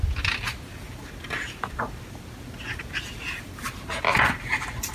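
Paper page of a hardcover picture book being handled and turned: faint rustles, then a louder page-turn swish about four seconds in.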